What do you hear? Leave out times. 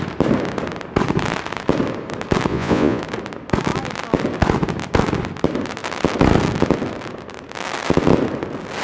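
Funke Chrysanthemum Rain Variations firework cake, 30 mm calibre, firing shot after shot in quick succession. Each shot bursts as a palm whose tails crackle densely, so sharp bangs and crackling run together.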